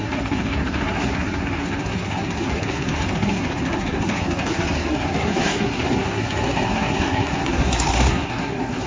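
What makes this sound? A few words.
tractor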